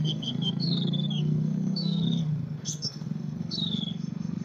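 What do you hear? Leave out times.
A caged sunbird singing a busy run of short, high chirps, quick trills and repeated falling notes. Steady street-traffic hum runs underneath.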